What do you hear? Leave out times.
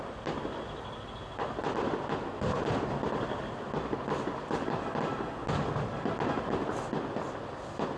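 Aerial fireworks shells bursting.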